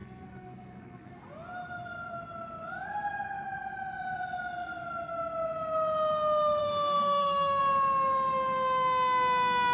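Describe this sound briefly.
Fire engine siren wailing as the engine approaches.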